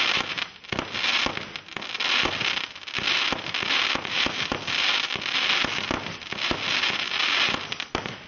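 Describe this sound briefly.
Solar Fireworks Kruger Park, a 160-shot cake of 20 mm crackling bombettes, firing continuously.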